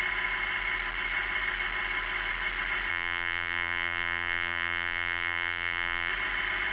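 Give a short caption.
Massey Ferguson 6290 tractor's six-cylinder diesel engine running steadily under way on the road, a constant drone with a steady high whine over it.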